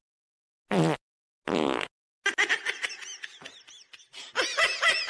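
Fart sounds: short rippling blasts, one ending just at the start and two more about a second and a second and a half later, each cut off sharply to silence. From about two and a half seconds a person laughs in quick repeated bursts, louder near the end.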